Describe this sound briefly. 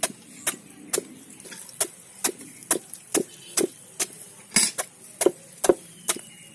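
Small cleavers chopping the rind off raw jackfruit.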